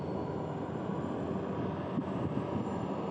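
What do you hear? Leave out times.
Train running past on the line: a steady rumble of wheels on rails that grows slightly louder, with a few sharp clicks.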